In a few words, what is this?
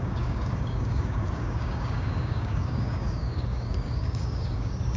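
bird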